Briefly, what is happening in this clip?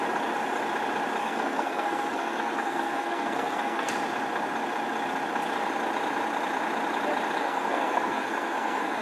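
Fire engine's diesel engine idling steadily in the bay, with an even hum that holds the same pitch and level throughout.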